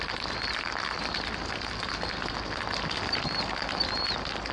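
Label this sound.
rain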